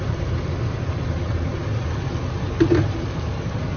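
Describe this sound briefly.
Dal sizzling in a pot of hot oil and masala as it is stirred in with a wooden spoon. The frying is steady.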